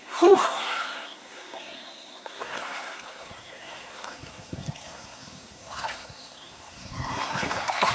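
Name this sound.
swimmer splashing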